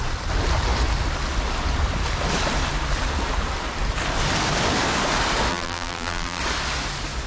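Surf breaking and washing up the beach, with a wave's rush swelling about halfway through and fading near the end. Wind buffets the microphone with a low rumble underneath.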